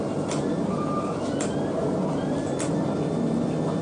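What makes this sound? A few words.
craft knife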